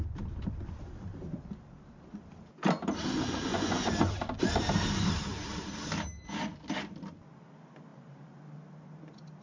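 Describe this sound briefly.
Hand work on plastic engine-bay trim with a screwdriver.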